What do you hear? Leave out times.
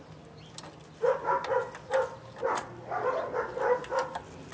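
A dog barking over and over in quick runs of short barks with pauses between them.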